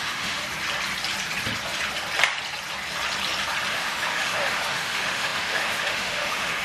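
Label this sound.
bathtub faucet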